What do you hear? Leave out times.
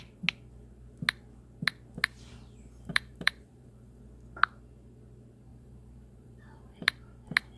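A run of sharp, short clicks or taps, irregular and in small clusters, about sixteen in all.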